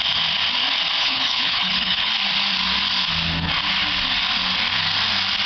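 A power tool running steadily with a loud, hissing whir, dipping briefly about three seconds in.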